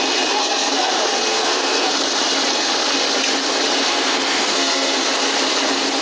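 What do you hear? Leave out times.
Industrial apple washing machine running: a steady whir of motors mixed with churning, spraying water, over a constant low hum.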